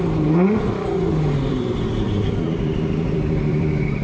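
A car engine revved once, its pitch rising and dropping back within the first second, then running at a steady speed.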